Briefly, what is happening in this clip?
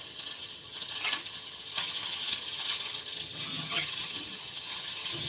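Coconut oil sizzling in a pan with mustard seeds, curry leaves and crushed kanthari chillies frying, a steady hiss, with a spoon stirring and knocking against the pan now and then.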